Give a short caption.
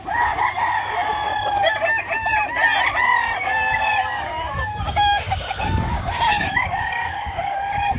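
Many caged gamefowl roosters crowing over one another, one call after another through the whole stretch, with clucking mixed in.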